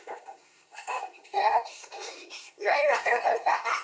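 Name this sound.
child laughter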